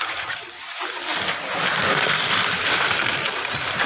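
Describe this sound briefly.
Rustling and crackling close to the microphone, from the phone being handled and brushing through tall reeds and grass.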